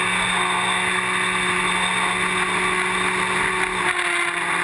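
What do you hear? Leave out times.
Gusty wind buffeting the wing-mounted camera's microphone, choppy and uneven.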